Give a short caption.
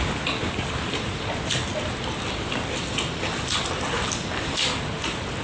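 A man eating rice by hand from a banana leaf: chewing mouthfuls, with irregular short clicks and rustles as his fingers gather and mix the rice on the leaf.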